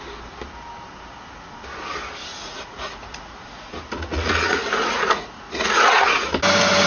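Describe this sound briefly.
A few light handling knocks.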